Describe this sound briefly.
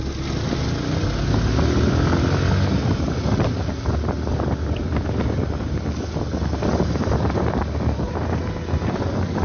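Wind rushing over the microphone and the engine of the vehicle carrying it, running steadily at road speed.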